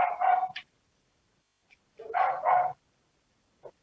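A dog barking in pairs: two quick barks at the start and two more about two seconds later, faint over a video call's audio.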